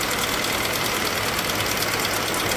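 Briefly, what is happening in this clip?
Small model Stirling engine running, giving a steady light mechanical whirr and rattle from its piston and crank.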